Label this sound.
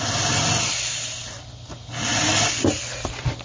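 model train motor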